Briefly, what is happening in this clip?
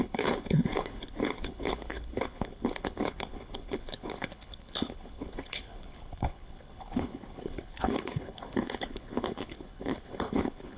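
Close-miked eating sounds: biting into and chewing a crumbly sweet, with many irregular soft crunches and mouth clicks.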